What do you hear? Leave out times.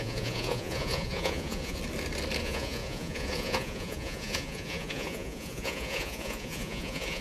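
Footsteps and handling noise from walking with a handheld phone.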